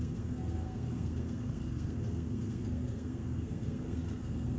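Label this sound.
rumble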